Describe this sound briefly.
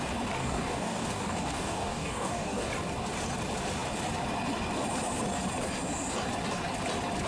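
Small tourist train running along the track, heard from inside an open-windowed car: a steady, loud rumble of wheels on rails.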